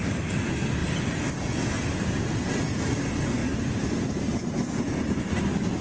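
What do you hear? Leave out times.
Empty steel-hauling bulkhead flatcars of a freight train rolling past, a steady rumble of steel wheels on rail with clickety-clack over the rail joints.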